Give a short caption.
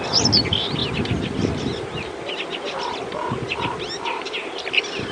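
Whinchat singing.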